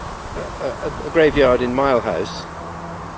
Efford Walk Two: History of Elephants Graveyard - History of Elephants Graveyard